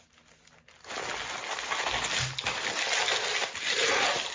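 Wrapping crinkling and rustling as it is handled and crumpled, starting about half a second in and going on almost to the end.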